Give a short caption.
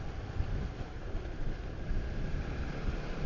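Wind rumbling on the microphone from riding, over steady road and traffic noise.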